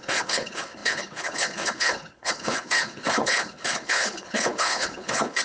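Large handmade wooden skewed rabbet plane cutting a cross-grain rabbet in maple with quick, short scraping strokes, about three a second, with a brief pause about two seconds in. The plane is taking thin shavings that clear nicely.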